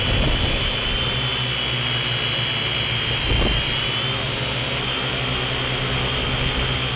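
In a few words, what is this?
quadcopter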